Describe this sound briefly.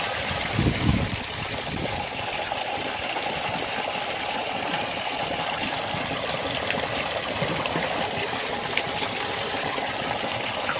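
Steady rush of churning water.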